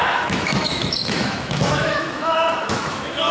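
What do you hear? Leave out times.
Indoor football match in a sports hall.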